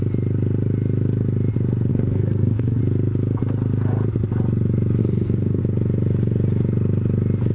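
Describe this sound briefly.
Honda CBR125R motorcycle engine running at steady revs.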